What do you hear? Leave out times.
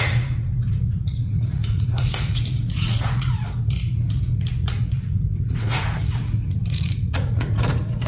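Scattered clicks and light metallic clinks of hand tools being handled at a metal tool cabinet.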